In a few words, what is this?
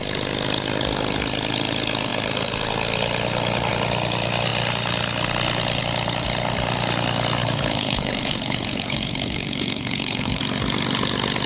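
aircraft engine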